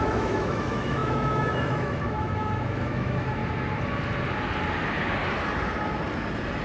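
Steady city road traffic noise, with short steady tones at several pitches sounding through it.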